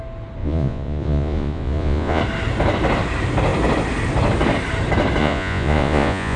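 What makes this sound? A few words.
train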